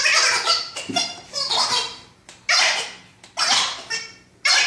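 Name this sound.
dog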